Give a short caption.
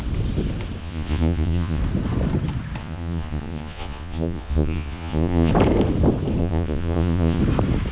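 Wind buffeting the microphone: a loud, low, gusting rumble that rises and falls.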